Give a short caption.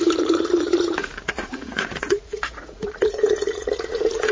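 Water pouring and splashing in several pours, the pitch rising as a container fills.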